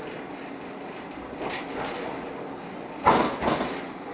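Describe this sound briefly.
Suburban electric train in motion, heard on board: a steady rumble of the carriage with irregular sharp clanks and rattles.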